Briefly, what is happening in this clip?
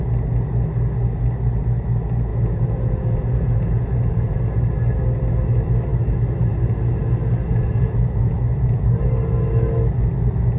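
Low, steady rumble of the diesel locomotives of an approaching Union Pacific freight train.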